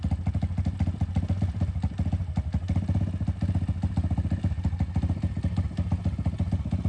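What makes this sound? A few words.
motorcycle engine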